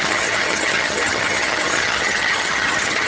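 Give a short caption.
Chevy 6.5 L turbo diesel idling loudly and steadily, heard close up with the hood open, mixed with the noise of its wastegate vacuum pump and a steady high tone. Wind rushes on the microphone throughout.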